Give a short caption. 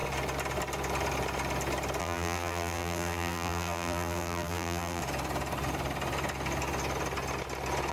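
Beretta T44 drilling rig drilling a water borehole: a steady engine drone under continuous, dense drilling noise.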